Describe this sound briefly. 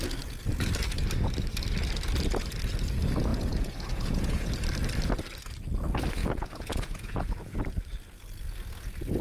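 Wind rumbling over the microphone while a Specialized Demo 8 downhill mountain bike runs down a dirt trail, its tyres crunching over dirt and rocks and the bike rattling and knocking over bumps.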